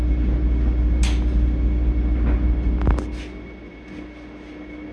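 Vande Bharat Express electric train heard from inside the coach as it moves slowly: a steady low rumble with a constant hum and a faint high whine. There are a few light knocks and clicks about a second in and just after three seconds, and then the rumble falls away noticeably for the last two seconds.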